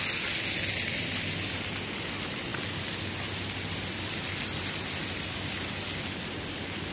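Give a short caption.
Water from plaza fountain jets splashing.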